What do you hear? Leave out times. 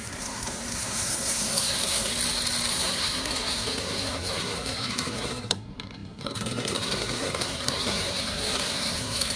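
Rokuhan Z-scale model steam locomotive and tender running laps of the track: a steady whir and fine rattle from its tiny motor, gears and wheels on the rails.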